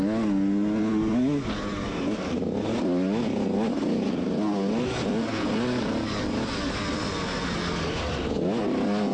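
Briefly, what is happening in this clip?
Yamaha YZ125X 125 cc two-stroke single-cylinder dirt bike engine being ridden hard, its pitch rising again and again as it revs up through the gears and dropping back off the throttle.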